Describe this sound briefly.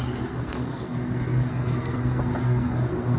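Antonov An-26B's twin turboprops droning high overhead: a steady low hum with a deeper and a higher tone together. Birds chirp a few times above it.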